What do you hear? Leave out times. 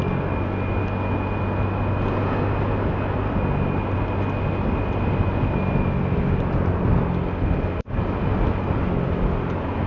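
Motor scooter engine running steadily while riding along a road, with wind and road noise; its low hum shifts in pitch a few times with the throttle.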